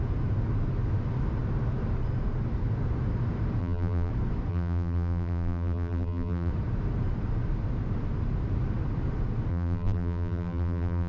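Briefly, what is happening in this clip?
Kia Sonet's 1.5-litre four-cylinder turbodiesel running hard at high expressway speed.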